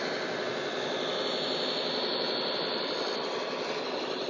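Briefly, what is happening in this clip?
Radio-controlled model trucks running, a steady mechanical whine with high squealing tones.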